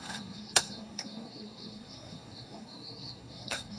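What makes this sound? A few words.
water splashing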